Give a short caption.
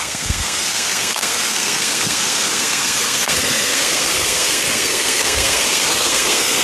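Waterfall rushing over rocks.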